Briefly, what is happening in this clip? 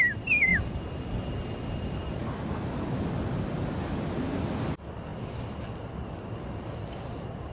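A bird whistles five short notes in quick succession, each falling in pitch, over a steady high hiss.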